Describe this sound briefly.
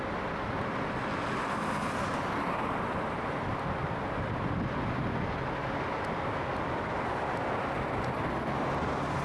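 Road traffic.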